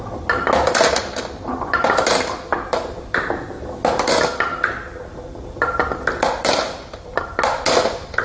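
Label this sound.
marbles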